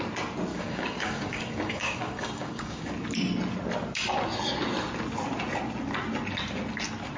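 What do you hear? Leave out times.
A person slurping instant noodles off chopsticks in three long, loud slurps.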